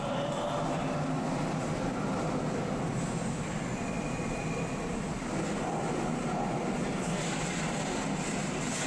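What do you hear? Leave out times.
Tokyu Meguro Line electric commuter train moving along the station platform, with a steady rumble of wheels on rail and running gear.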